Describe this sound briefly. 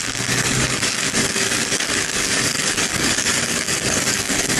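Stick-welding arc crackling and sizzling steadily as a covered electrode burns along a steel pipe joint.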